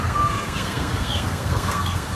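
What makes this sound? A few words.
chick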